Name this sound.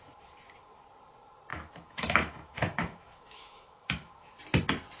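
marble run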